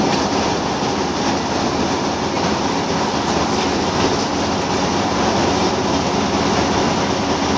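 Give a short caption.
Interior of a Scania L94UB Wright Solar single-deck bus under way: the engine and drivetrain run steadily under a constant wash of road noise.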